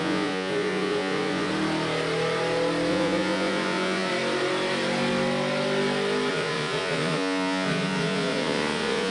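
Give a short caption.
427-cubic-inch small-block Ford V8 race engine (Dart block, mechanical roller camshaft) at full throttle on an engine dyno during a sweep pull. Its pitch rises steadily under load from about 2,500 to about 7,500 rpm.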